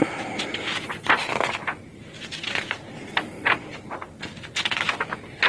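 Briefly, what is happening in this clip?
Paper pages of a comic book being turned and smoothed by hand.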